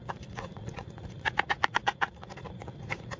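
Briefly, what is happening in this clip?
Kitchen knife cutting bottle gourd on a wooden cutting board: irregular knocks of the blade against the board.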